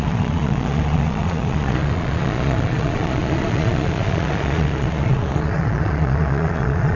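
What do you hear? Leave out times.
Classic Chevrolet pickup truck engine running steadily as the truck rolls past at low speed.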